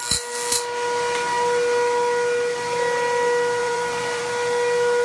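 Homemade Tesla coil spark gap crackling in rapid snaps, which stop about half a second in. A steady high-pitched whine with overtones from the running apparatus carries on unchanged.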